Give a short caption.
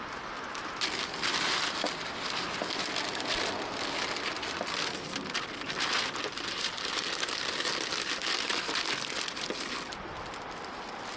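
Stiff brown paper crinkling and rustling as it is wrapped around a whole goat carcass and tied with string.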